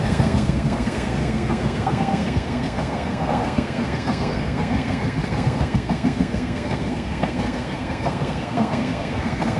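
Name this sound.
train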